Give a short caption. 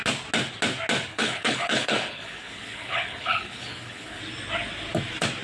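Claw hammer nailing into the plywood side of a flat-bottom boat hull.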